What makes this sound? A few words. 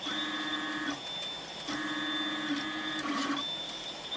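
3D printer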